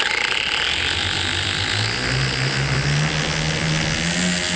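A Latrax Alias micro quadcopter's electric motors and propellers spin up abruptly and run at a steady whir, heard through a camera mounted on the drone itself. From about two seconds in, the pitch climbs slowly as the throttle is raised.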